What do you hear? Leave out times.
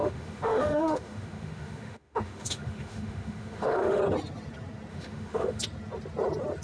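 Two chihuahua–rat terrier mix puppies play-fighting, with short bursts of growling and yipping that come and go irregularly.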